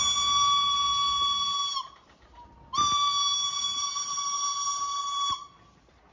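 Steam whistle of locomotive B 5112 blown in two long blasts of about two and a half seconds each, a steady high tone; the first opens with a rush of steam.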